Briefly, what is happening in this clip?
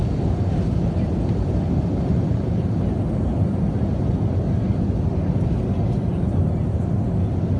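Airliner cabin noise during the takeoff roll and lift-off: the engines at takeoff power give a loud, steady, low rumble that holds without a break.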